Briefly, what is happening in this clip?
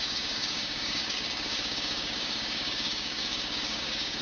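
A circular table saw driven by a single-cylinder stationary diesel engine, ripping coconut-wood planks lengthwise. The engine runs steadily under a loud, high cutting noise from the blade.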